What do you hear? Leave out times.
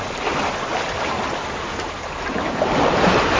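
Sea water rushing and splashing past a sailing yacht's stern under way, with wind buffeting the microphone.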